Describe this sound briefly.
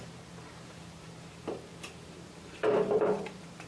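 Metal engine parts clinking and knocking as they are handled during top-end disassembly of a Yamaha TDR250's two-stroke parallel-twin. Scattered light taps run throughout.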